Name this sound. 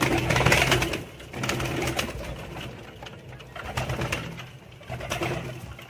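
pigeon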